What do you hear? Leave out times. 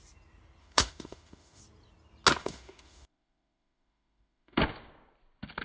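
Splitting axe chopping logs.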